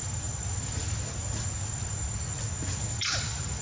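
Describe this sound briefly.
Steady high-pitched drone of insects.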